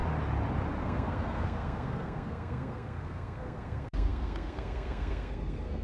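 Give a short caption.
Diesel locomotive engine running.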